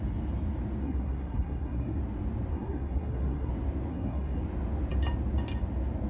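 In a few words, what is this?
spatula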